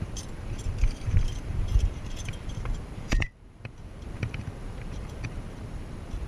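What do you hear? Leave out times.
Climbing gear handled at close range: carabiners and quickdraws clinking with scattered small clicks and scrapes.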